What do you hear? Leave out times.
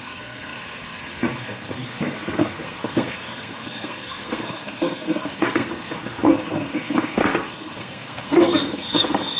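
Leatherman Juice multitool corkscrew being twisted into a wine cork and levered against the bottle neck: irregular metal-on-glass clicks and knocks with short runs of squeaks from the cork. A steady high-pitched whine runs underneath.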